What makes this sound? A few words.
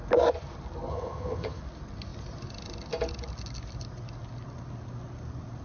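hunting shot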